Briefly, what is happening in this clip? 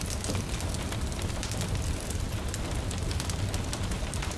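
Wood fire crackling, with irregular sharp pops and snaps over a steady low rumble, and light rain as a soft background hiss.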